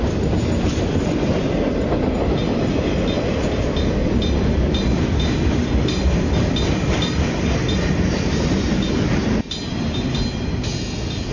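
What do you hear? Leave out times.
A train running by.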